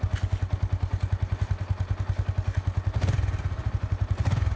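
Motorcycle engine idling through its stock silencer, the bike's normal exhaust sound, in steady low pulses. It briefly swells louder twice in the second half, as the throttle is blipped.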